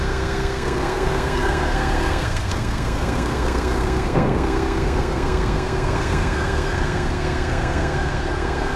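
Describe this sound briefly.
Small motorcycle engine running steadily at riding speed, with a low rumble of wind on the microphone.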